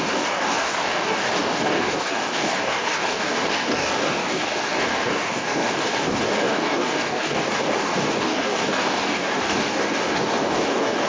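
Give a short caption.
Train running along the track, its wheels clattering over the rails in a steady rumble.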